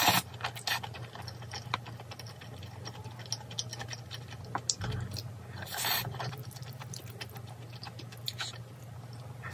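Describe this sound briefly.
Scattered clicks, scrapes and short rustling or crunching bursts of food, packaging and dishes being handled, over a low steady hum.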